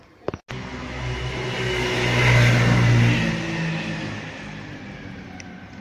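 A motor vehicle passing by: its engine and road noise swell to a peak midway and then fade away.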